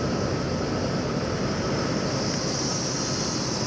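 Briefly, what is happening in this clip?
Diesel engines of parked semi trucks idling: a steady, loud mechanical drone with a low hum.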